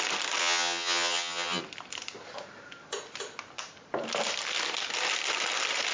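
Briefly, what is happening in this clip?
Paper instruction sheet, cardboard box and a clear plastic bag of toy building bricks crinkling and rustling as they are handled, in uneven stretches that grow louder.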